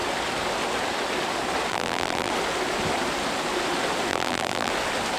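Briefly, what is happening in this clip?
Stream water running steadily among rocks.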